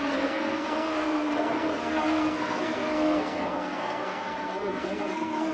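A pack of Legends race cars running together on a small oval, several four-cylinder Yamaha motorcycle engines at once, their pitches overlapping and wavering as the cars go round.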